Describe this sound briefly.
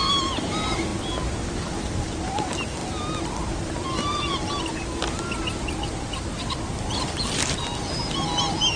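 A flock of waterbirds calling: many short calls that rise and fall, some lower and some higher-pitched, overlapping throughout over a low steady hum.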